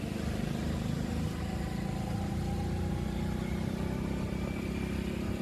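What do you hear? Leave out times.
Motor vehicle engine running steadily while driving, slowly getting louder.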